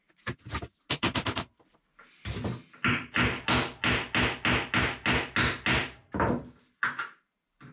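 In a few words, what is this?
hammer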